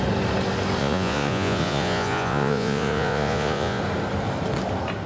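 Alstom TFS tram running close by, its traction motors giving a steady whine that rises a little in pitch about halfway through, over a low rumble.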